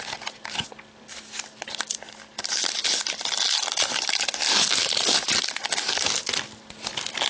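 Foil wrapper of a trading-card pack crinkling and tearing as it is opened by hand: a few light clicks, then dense crackling that starts about two seconds in, lasts about four seconds and fades back to scattered clicks near the end.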